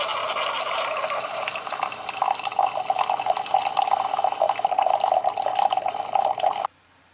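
Single-serve pod coffee maker brewing, a thin stream of coffee splashing and trickling into a ceramic mug. The stream stops abruptly near the end.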